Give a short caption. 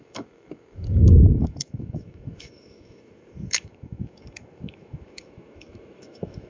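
Scattered light clicks and ticks from fishing gear being handled aboard a kayak.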